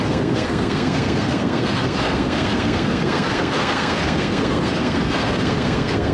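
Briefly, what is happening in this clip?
Freight train of Falns bulk hopper wagons, headed by an electric locomotive, rolling past close by: a loud, steady rumble and rattle of steel wheels on the rails, with repeated clatter of wheels over the rail joints.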